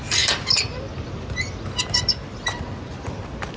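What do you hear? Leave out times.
Footsteps of a person walking on a paved path, with rustle from a hand-held phone.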